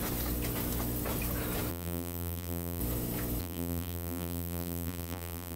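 Low steady hum with faint scattered ticks and clicks, and a small knock near the end.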